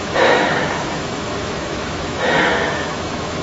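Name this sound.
breathing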